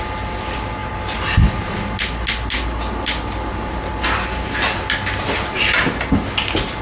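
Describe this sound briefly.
Irregular small metallic clicks and taps from hand tools working on a dirt bike's front wheel hub and brake disc.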